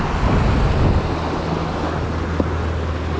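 Wind buffeting the microphone over surf washing against the shore rocks. A steady low hum joins in about a second in.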